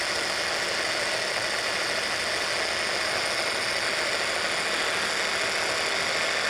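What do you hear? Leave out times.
Electric mini chopper (hand-blender motor on a chopper bowl) running steadily at full speed, its blades whirring through a thick avocado, spinach and walnut sauce.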